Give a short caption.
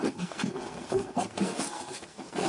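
Cardboard boxes handled on a wooden tabletop: scattered soft taps, scrapes and rustles of cardboard.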